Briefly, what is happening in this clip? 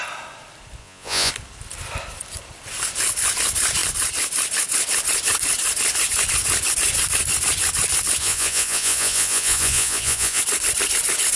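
Hand-drill friction fire: a Jerusalem artichoke spindle spun back and forth between the palms, grinding into a freshly cut notch in a white pine hearth board. A few irregular scrapes and knocks come first.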